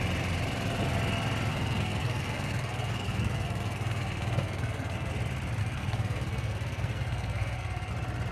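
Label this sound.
engine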